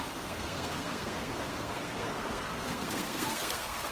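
Lazy-river water churning and splashing around the tubes, a steady wash with a brighter spell of splashing about three seconds in.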